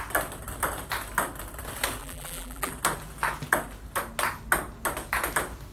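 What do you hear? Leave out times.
Table-tennis ball struck again and again with a long-pimpled, spongeless (OX) rubber bat on forehand attacks and flicks of no-spin balls, bouncing on the table between hits.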